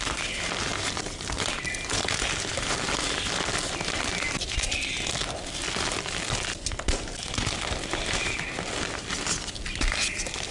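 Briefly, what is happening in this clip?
Chunks of green-dyed reformed gym chalk crushed and crumbled in bare hands: irregular dry crunching and crackling, with sharper snaps as pieces break.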